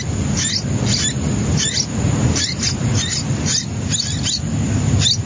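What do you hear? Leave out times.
Nestling songbirds begging in the nest.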